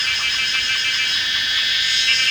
中路坑, 桃米里, Puli Township - Cicada and Bird sounds
Cicada sounds, Bird sounds, Frogs chirping
Zoom H2n Spatial audio
Nantou County, Puli Township, 機車道, 6 June 2016, ~18:00